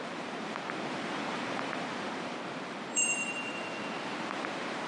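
Steady wash of ocean surf, with a few short mouse clicks and a bright ringing chime about three seconds in.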